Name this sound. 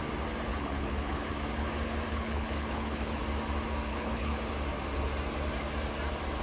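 truck engine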